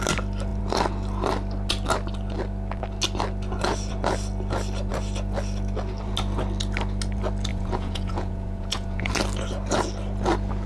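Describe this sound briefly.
Close-miked chewing and crunching of food in the mouth.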